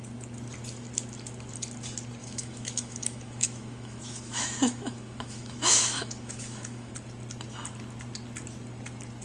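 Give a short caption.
Small dog chewing and munching salad greens from a bowl: many small wet, crunchy clicks over a steady low hum.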